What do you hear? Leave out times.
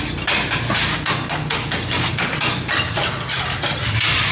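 Hand sanding of a skim-coated concrete wall with number 100 sandpaper.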